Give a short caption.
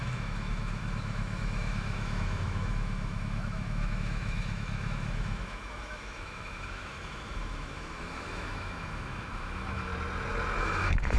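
Road traffic passing close by with a motorcycle engine idling.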